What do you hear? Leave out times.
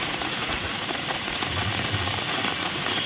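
Light rain falling steadily on a wet road and its puddles, an even patter.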